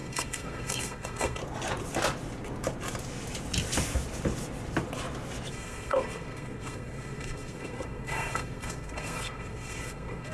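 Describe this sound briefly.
Cardboard trading-card boxes and cards handled on a table: rubbing and light tapping, with a few sharp knocks.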